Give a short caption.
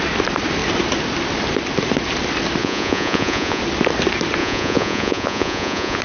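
Rain falling on a tarp overhead, heard from beneath it: a steady hiss with many sharp, irregular taps of single drops striking the sheet.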